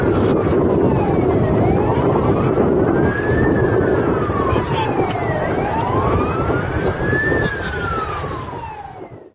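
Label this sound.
siren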